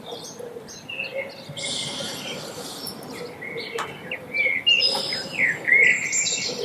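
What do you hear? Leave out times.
Songbirds calling and singing: short chirps and quick rising and falling whistles, with a few faint clicks in between.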